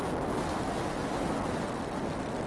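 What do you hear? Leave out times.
Multiplex Blizzard RC model plane in flight, heard from a camera on board.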